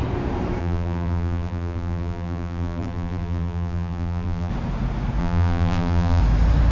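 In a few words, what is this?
motorcycle engine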